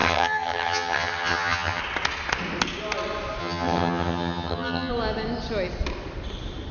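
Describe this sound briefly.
Squash rally: a hard rubber ball smacks against the racket strings and the court walls over and over, echoing in the enclosed court, with the players' shoes squeaking on the hardwood floor.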